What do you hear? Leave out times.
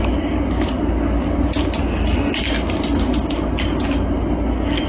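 Handling noise from a handheld phone: scattered light clicks and rubs as a hand moves close to it, over a steady low room hum.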